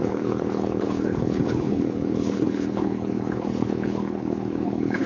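An engine running steadily at an even pitch, with a few faint clicks over it.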